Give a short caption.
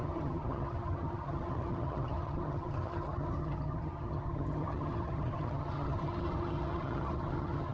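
Rad electric bike's hub motor whining steadily at cruising speed, several even tones held throughout, over a low rumble of wind on the microphone.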